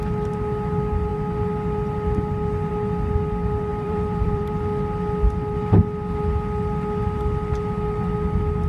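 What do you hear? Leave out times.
Cabin noise of an Airbus A319 taxiing: a steady low rumble with a steady whine from the idling jet engines.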